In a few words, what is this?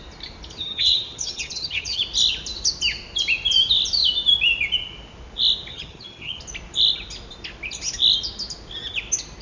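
birds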